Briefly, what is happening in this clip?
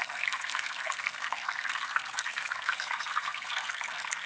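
A gentle stream flowing steadily: a continuous light trickle and splash of water, with little deep rushing.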